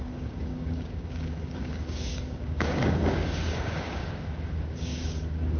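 Young polar bear plunging into a pool: a sudden splash of water about two and a half seconds in, then the water churning for about a second, over a steady low hum.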